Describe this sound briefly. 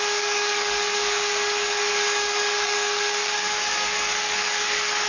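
Mostly Printed CNC router milling aluminium plate with a single-flute carbide end mill: a steady high whine from the spindle turning near 25,000 RPM, over a constant hiss of the cut.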